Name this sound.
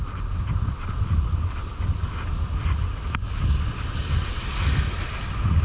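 wind and surf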